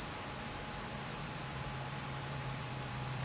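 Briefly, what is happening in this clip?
A cricket chirping in a steady, unbroken high-pitched trill that pulses rapidly, with a faint low hum underneath.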